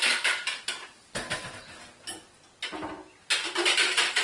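Rapid clicking and clattering of plastic pitchers and utensils being handled and rinsed out with water, in two busy spells with a quieter gap of a few scattered knocks between them.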